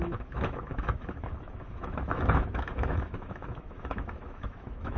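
A big shopping bag rustling and crinkling as items are rummaged through inside it, with dull bumps of things being moved.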